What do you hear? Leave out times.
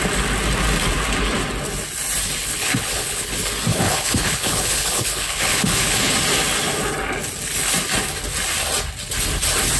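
A soap-soaked grout sponge squeezed and kneaded by hand in thick dish-soap foam: continuous wet squelching and crackling of suds.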